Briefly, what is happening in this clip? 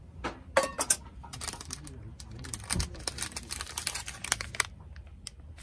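Handling noises of small objects.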